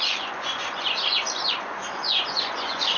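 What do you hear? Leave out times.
Songbirds chirping in quick, repeated bursts over a steady background hiss.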